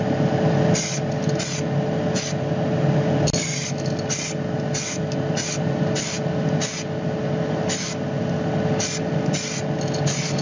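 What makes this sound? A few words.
spray paint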